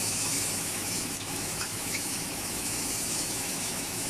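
Sliced capsicum, onion and carrot sizzling in hot oil in an iron Chinese wok as they are stir-fried: a steady, even hiss with a few faint ladle taps.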